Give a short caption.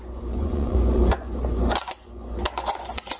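Plastic toy ambulance being handled: repeated small plastic clicks and rattles as its doors and rear hatch are worked and a little plastic stretcher is pulled out, with fingers rubbing the body and low handling rumble.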